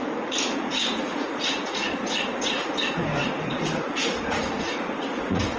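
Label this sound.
fish scaling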